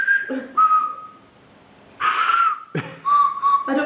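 Small tuned hand-held whistles, one per player, blown in turn to play the notes of a tune: a higher toot at the start, a lower one about a second in, a louder, breathier one about two seconds in, and a lower note near the end blown as two short toots.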